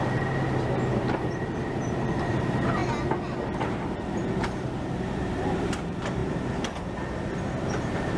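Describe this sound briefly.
Narrow-gauge Mk48 diesel locomotive running, its engine giving a steady low drone and a steady high whine.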